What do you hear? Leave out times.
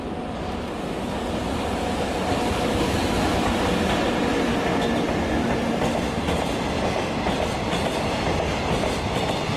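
JR Freight EF64 1000-series electric locomotive hauling a container freight train past at close range.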